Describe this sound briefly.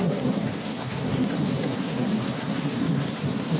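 Heavy rain hissing steadily.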